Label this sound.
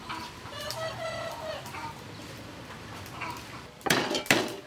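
rooster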